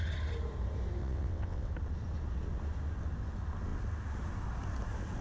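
Freight cars rolling past on the rails with a steady rumble, a high wheel squeal fading out about half a second in, and wind buffeting the microphone.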